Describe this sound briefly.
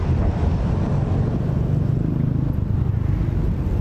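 Steady, loud wind noise buffeting the microphone of a handlebar-mounted camera on a moving bicycle.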